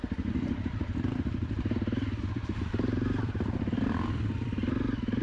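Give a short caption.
Honda CRF250L/Rally trail bike's 250 cc single-cylinder four-stroke engine running at low revs as the bike is ridden slowly off-road.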